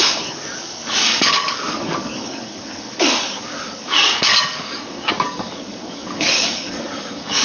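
A barbell loaded with 315 lb of weight plates is deadlifted for repeated reps. The plates touch down with a metal clink three times, about every three seconds, between the lifter's loud, forceful breaths.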